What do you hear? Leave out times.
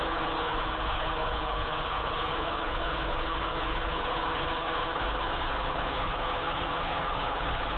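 DJI F550 hexacopter hovering: a steady hum from its six electric motors and propellers, with a slightly wavering pitch.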